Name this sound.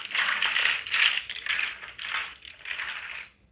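toy blocks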